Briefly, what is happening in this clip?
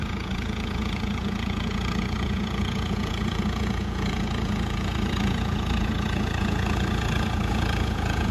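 Swaraj 855 tractor's three-cylinder diesel engine running steadily under load while its rear PTO-driven implement whirs and throws wet muck.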